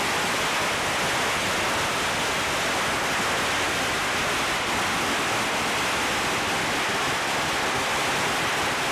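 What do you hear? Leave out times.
A 100,000-shot string of Chinese firecrackers going off without a break, the bangs so rapid and close together that they run into one loud, steady crackle.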